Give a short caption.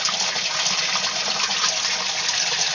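Water pouring from a white PVC drain pipe out of an IBC aquaponics grow bed into the fish tank below: a steady splashing gush. It slowly grows quieter.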